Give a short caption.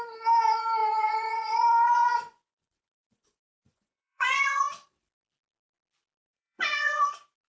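A cat meowing.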